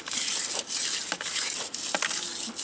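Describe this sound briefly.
Dry barley ears rubbed hard between the palms in hand-threshing: a quick, scratchy rustling of husks and awns.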